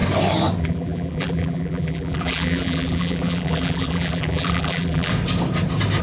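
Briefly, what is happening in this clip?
Kitten chewing and tearing at a small whole fish, with irregular chewing clicks, over a steady low hum.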